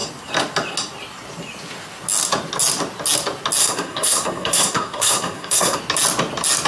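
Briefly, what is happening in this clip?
Hand ratchet spanner clicking as it is worked back and forth, undoing a bolt on a lawn tractor's front steering joint.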